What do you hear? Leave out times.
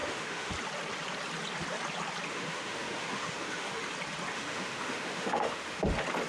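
Shallow rocky mountain stream flowing steadily.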